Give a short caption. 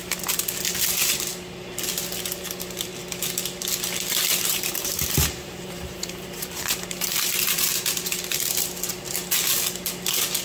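Clear plastic zipper bags crinkling and rustling as butter bars are slid into them by gloved hands. There are three thumps on the counter, and a steady electrical hum runs underneath.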